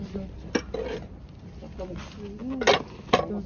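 Glass food storage container with a plastic clip-lock lid being handled, giving three sharp clinks and knocks: one about a second in and two louder ones close together near the end.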